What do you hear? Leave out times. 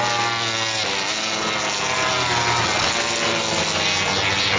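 MotoGP racing motorcycles' 1000 cc four-cylinder engines revving hard through corners. The engine note rises and falls over and over with throttle and gear changes.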